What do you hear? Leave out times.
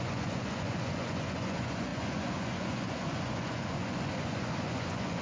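Flooded river rushing steadily over a washed-out dirt road.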